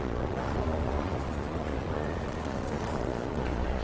st. gallen (CH), main station, pedestrian subway - st. gallen (CH), main station, pedestrian underpass
recorded june 16, 2008. - project: "hasenbrot - a private sound diary"
Saint Gallen, Switzerland